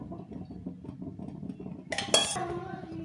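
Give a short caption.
Metal spoon clinking and scraping against a small metal kadhai while spreading oil. A string of light ticks with a few louder knocks.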